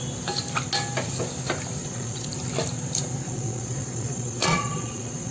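Wooden spoon stirring curry in a steel pot, with a few light knocks against the pot. Just before the end comes one louder metallic clank that rings briefly, as the spoon hits the pot.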